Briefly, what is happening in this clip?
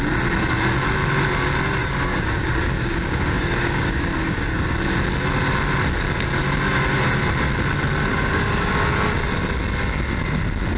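Dirt-track race car's engine racing on the track, heard from an in-car camera, loud and steady with its pitch rising and falling as the driver works the throttle.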